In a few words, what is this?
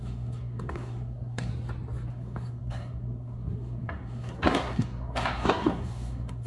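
paper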